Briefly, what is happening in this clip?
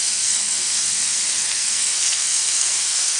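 Compressed-air blow gun hissing steadily as it blasts flaking clear coat off a car's painted door panel.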